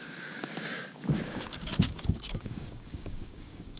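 Irregular thumps and knocks of a freshly landed flathead being lifted aboard and handled on the boat's carpeted deck, with a louder pair of knocks near the end.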